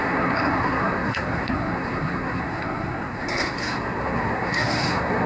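Steady wind and road noise from riding, with one sharp click a little under one and a half seconds in, a fainter click just after, and two short rattles around three and a half and four and a half seconds in.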